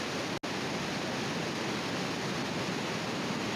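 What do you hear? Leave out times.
Merced River whitewater rushing loudly over granite boulders, a steady full roar of cascading water.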